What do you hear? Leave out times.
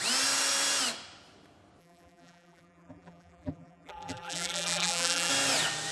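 Cordless drill-driver driving screws to fasten a metal bracket to a panel, in two runs.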